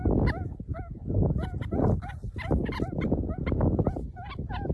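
Meerkats calling in rapid short, high squeaky chirps, several a second, over a low rumble.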